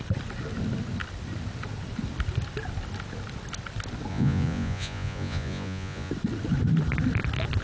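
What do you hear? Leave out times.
Water noise heard by a camera held underwater.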